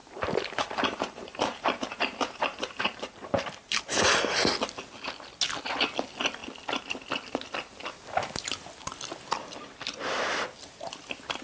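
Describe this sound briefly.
Close-up mouth sounds of a person eating instant ramyeon noodles: steady wet chewing clicks broken by several slurps of noodles and broth.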